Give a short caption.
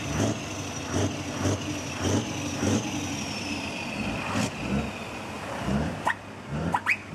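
Diesel truck engines running, with a few brief rising chirps.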